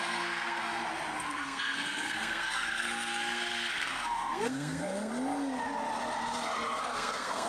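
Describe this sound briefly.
Cars doing donuts.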